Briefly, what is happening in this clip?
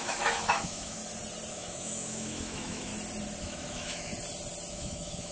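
Compressed air hissing steadily from an air hose on a truck wheel.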